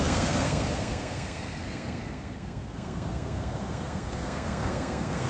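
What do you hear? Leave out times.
Sea waves washing in, with wind buffeting the microphone.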